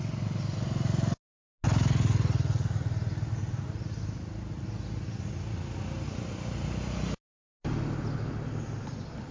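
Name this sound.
vehicle engine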